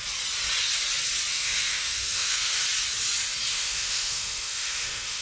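A loud, steady hiss with no pitch, like rushing steam or spray. It starts abruptly, swells slightly in the middle and fades out at the end.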